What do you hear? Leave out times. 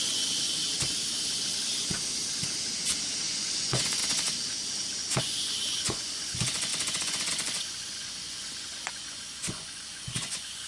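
Tiny butane-fired Philcraft V-twin marine steam engine running fast, with a steady hiss from its burner and steam.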